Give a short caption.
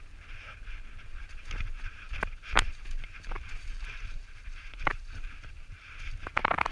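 Enduro mountain bike (Propain Tyee) rattling down a rough forest trail, tyres running over dry leaves and rock.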